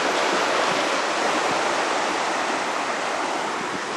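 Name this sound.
river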